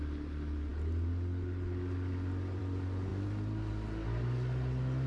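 Outboard motor running steadily as a small boat travels across open water; the engine note rises a little about three and a half seconds in.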